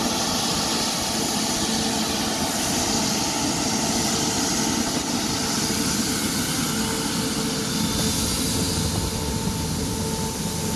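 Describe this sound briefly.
Airbus A350-900's Rolls-Royce Trent XWB turbofan engines at taxi power: a steady jet whine and rumble that grows gradually louder as the airliner taxis closer.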